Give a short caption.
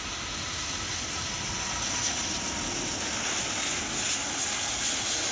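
Airbus A380's four Engine Alliance GP7200 turbofans at takeoff thrust during the takeoff roll.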